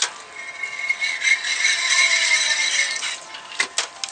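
Hand tools and metal parts at work on an engine's valve train: a sharp click, then about three seconds of steady metallic rattling, and two short knocks near the end.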